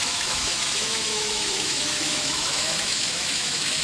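Steady hiss of falling water, even and unbroken.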